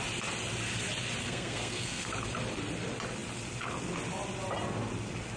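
Marinated chicken pieces sizzling steadily in a hot stainless steel frying pan, with a few sharp metal clinks in the second half as metal tongs turn the pieces against the pan.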